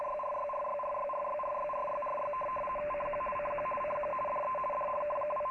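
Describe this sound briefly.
Radio weather fax signal coming through a software-defined radio receiver: a pair of steady tones, one lower and one higher, keyed rapidly as the chart is sent, over a hiss of band noise.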